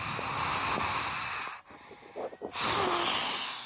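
A performer's two long, harsh breathy hisses, a monster-voice effect; the second, about three seconds in, is the louder.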